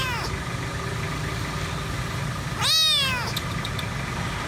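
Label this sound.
cat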